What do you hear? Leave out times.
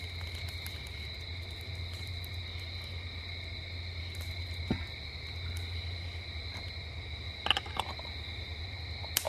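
Crickets chirring in a steady, unbroken high chorus over a steady low hum, with a few sharp clicks and pops scattered through.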